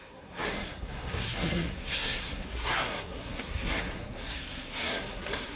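Skis turning through deep powder snow, a run of soft swishes roughly one or two a second, over low wind rumble on the microphone.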